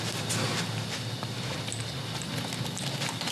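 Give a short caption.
Rubber motorcycle inner tube being handled by hand: faint rubbing with a few small sharp clicks, over a low steady hum.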